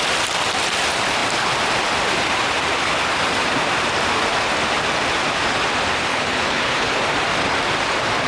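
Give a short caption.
Small waves washing in over sand in shallow water at the shoreline, giving a steady hiss of surf.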